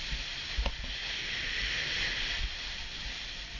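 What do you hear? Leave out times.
Skis hissing through powder snow on a fast downhill run, with wind buffeting the camera microphone in low gusts and a few sharp snow or pole knocks.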